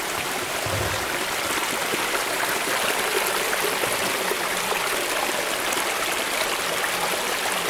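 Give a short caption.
Flowing river water rushing steadily, an even hiss of moving water.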